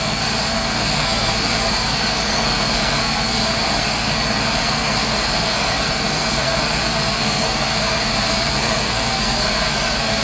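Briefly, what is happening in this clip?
Steady drone of a single-engine propeller airplane's piston engine in level cruise, heard from a camera mounted on the airframe, with rushing wind noise over it.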